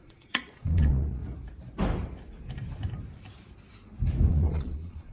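Gloved hands handling a compression tester's hose in the spark plug hole of a Skoda CWVA 1.6 engine, unscrewing it to move it to the next cylinder. A sharp click about half a second in, then a few dull knocks and rubbing sounds.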